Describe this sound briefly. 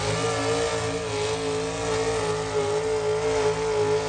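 Pulling pickup truck's engine running flat out under heavy load as it drags a weight-transfer sled down the track.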